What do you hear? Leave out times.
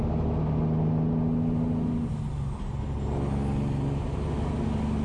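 Straight-piped Peterbilt 389 diesel engine pulling hard through repeated gear changes, heard from inside the cab.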